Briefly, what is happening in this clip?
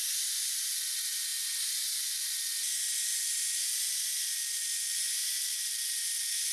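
Corded electric chainsaw running and cutting into a log: a steady high motor whine over the hiss of the chain through the wood.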